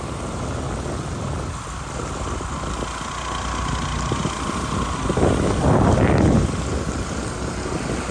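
A moving vehicle's engine and road rumble, with wind on the microphone, and a louder rushing swell about six seconds in.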